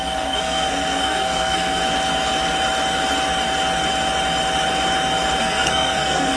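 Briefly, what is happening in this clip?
Mini lathe running with a steady whine while a parting blade is fed slowly into a spinning 1¼-inch 1018 steel rod, cutting it off.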